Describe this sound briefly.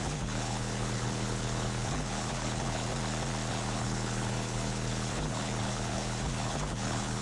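Car audio subwoofer system, Rockford Fosgate, playing one sustained low bass tone at high level. It comes in suddenly and holds steady without a break.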